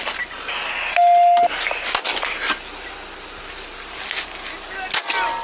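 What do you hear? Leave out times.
Five sharp cracks or knocks at uneven intervals.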